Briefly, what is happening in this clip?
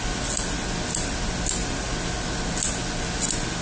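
Small fine-pointed scissors snipping spun deer hair to shape the head of a hopper fly.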